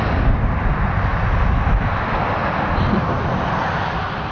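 A vehicle passing on the highway: a steady rushing noise that swells over the first couple of seconds and eases off, over a low buffeting rumble of wind on the microphone.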